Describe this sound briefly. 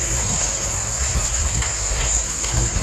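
Steady, high-pitched chorus of insects, a constant shrill drone, over a low uneven rumble.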